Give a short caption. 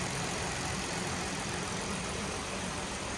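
2014 Ford Taurus 3.5-litre V6 idling steadily.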